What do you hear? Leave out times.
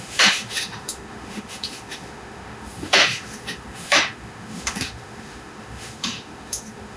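Kitchen knives tapping and clicking on plastic cutting boards as a vegetable and pork are sliced.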